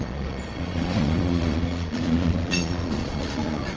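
Electric passenger trains rolling slowly over the tracks and points: a steady low rumble of wheels on rail, with two short, high metallic squeals, one a little before two and a half seconds in and one about three and a half seconds in.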